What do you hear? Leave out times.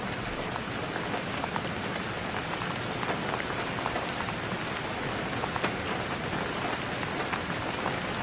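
Steady rain, an even hiss with many scattered individual drop taps.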